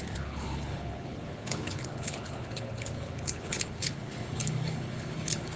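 Kitten crunching shrimp shells: from about one and a half seconds in, a run of irregular sharp crunches.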